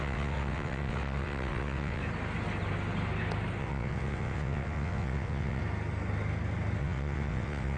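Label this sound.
truck engine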